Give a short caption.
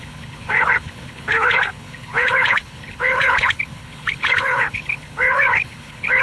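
Common quail calling.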